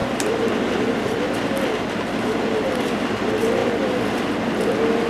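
A dove cooing in the background, a low soft note repeated about two times a second. A few faint crisp clicks come from the gopher tortoise biting into romaine lettuce.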